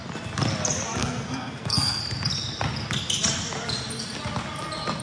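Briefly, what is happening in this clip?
A basketball bouncing on a hardwood gym floor amid the squeak of sneakers.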